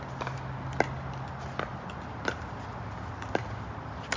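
Pickleball paddles striking a plastic pickleball in a rally: a run of sharp pops about once a second, some louder and closer than others.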